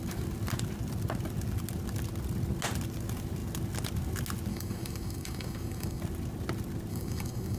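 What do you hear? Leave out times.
Wood fire burning in a fireplace, the logs crackling with irregular sharp pops and snaps, some coming in quick clusters, over a soft steady background.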